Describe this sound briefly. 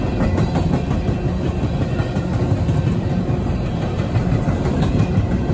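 Coal hopper cars of a freight train rolling past close by: a steady rumble of wheels on rail with clattering and scattered sharp clicks.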